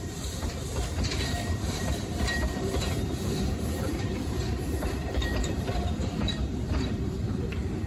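Narrow-gauge passenger coaches rolling past close by, wheels clattering over rail joints and points with irregular clicks over a steady rumble, and a few brief thin wheel squeals.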